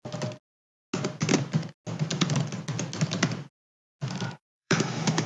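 Typing on a computer keyboard: quick runs of keystrokes in several spurts with short pauses between them.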